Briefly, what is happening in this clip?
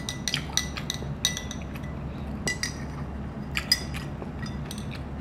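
Metal cutlery clinking against dishware during eating.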